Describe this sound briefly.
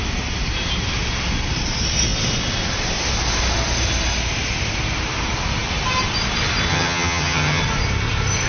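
Heavy, congested road traffic on wet roads: a steady rumble of engines and tyres, with car, bus and truck horns honking again and again.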